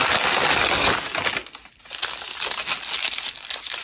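Paper fast-food bag and paper wrapping rustling and crinkling as hands rummage inside the bag: dense and loud for the first second and a half, then quieter scattered crackles.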